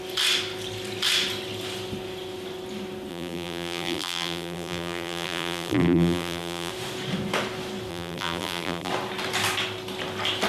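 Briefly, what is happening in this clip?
Hands working a heap of white crumbly material on a table: scattered short scuffs and knocks.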